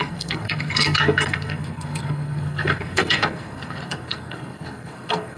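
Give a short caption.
Metal clinks, taps and clicks of a steel brake caliper bracket being fitted against the rotor and its two mounting bolts being started by hand.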